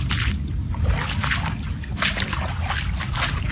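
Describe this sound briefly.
Footsteps splashing and squelching through shallow muddy water and wet grass, as irregular wet steps, with grass swishing against legs.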